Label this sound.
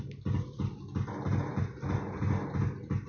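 cat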